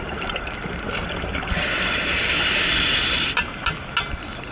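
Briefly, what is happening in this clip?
Underwater scuba sounds.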